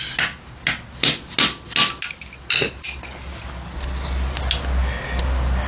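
Rubber mallet tapping a socket extension to drive a new plastic motor coupling down onto a Whirlpool washer motor shaft until it sits flush: about nine sharp taps over the first three seconds, roughly three a second. After that comes a low rumble.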